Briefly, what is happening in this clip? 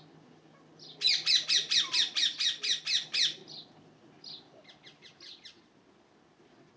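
Ring-necked parakeets calling.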